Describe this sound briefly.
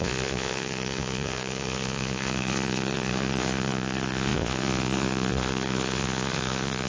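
An engine idling steadily, with a few sharp clinks and knocks over it.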